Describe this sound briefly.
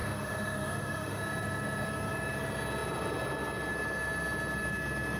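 Helicopter in flight: a steady turbine whine over heavy low rotor and engine noise.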